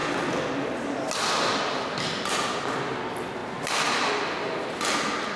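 Badminton racket striking a shuttlecock in a training rally: two sharp cracks of overhead backhand hits, about a second and a half and three and a half seconds in, with softer return hits from the far end in between. Each hit echoes through the sports hall.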